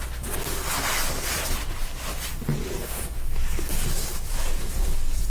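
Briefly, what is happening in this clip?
Rustling and handling of a faux fur collar as rolls of toilet paper are pushed inside it, with a few light knocks against the countertop.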